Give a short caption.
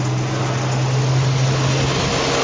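Subaru Impreza S-GT's turbocharged 2.0-litre flat-four revved with no load.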